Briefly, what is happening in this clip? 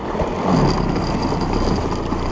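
Electric-converted MTD 3/21 snowblower running under load, its motor and auger churning through deep snow and throwing it out of the chute. The sound swells and eases several times as the machine bites into the heavier drifts, with a few short knocks.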